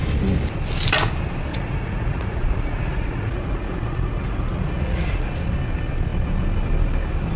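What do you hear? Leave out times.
Stainless-steel pot and utensils clinking as idlis are moved from an idli steamer into a steel pot.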